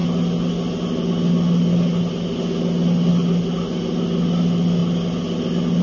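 A steady low electric hum that does not change, with no distinct handling sounds above it.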